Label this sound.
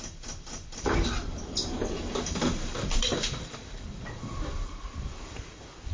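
elevator door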